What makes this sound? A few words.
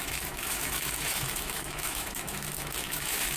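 plastic bag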